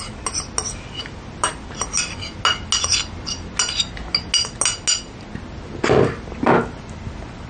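Metal fork clinking and scraping against ceramic plates as sardine filling is scooped onto a lettuce leaf: a quick run of light clinks, then two duller knocks about six seconds in.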